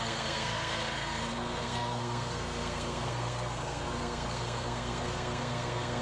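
Scag Tiger Cat zero-turn mower running steadily as its deck is passed back and forth over a tree stump, the blades grinding into the wood.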